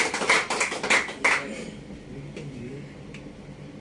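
A small group clapping their hands, stopping about one and a half seconds in; faint voices murmur after.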